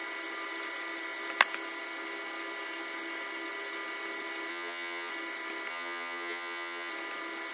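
Steady electrical hum made of several even pitches, with one sharp click about one and a half seconds in.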